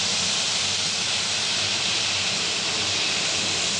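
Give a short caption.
Airliner jet engines running steadily at low taxi power.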